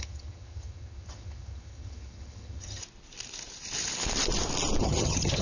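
Footsteps in dry fallen leaves: near quiet with a few faint crackles, then from about four seconds in, loud crunching and rustling of the leaf litter underfoot.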